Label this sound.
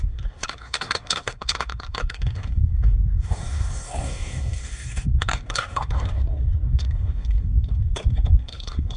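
spray can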